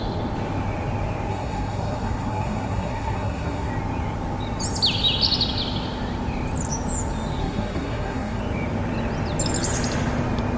R. Actriz Palmira Bastos, Lisboa, Portugal - Spring will arrive, early bird activity (2)
birds from the window, before sunrise
some machinery is heard also
Grande Lisboa, Área Metropolitana de Lisboa, Portugal, 16 February 2021